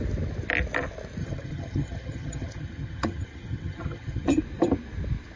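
Clinks of glass and metal as a glass teapot is handled at a samovar's tap and its lid is set back on. Two light clinks come about half a second in and two louder ringing ones about four and a half seconds in, over a steady low rumble.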